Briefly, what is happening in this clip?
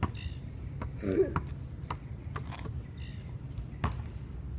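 A basketball bouncing on an outdoor concrete court as it is dribbled.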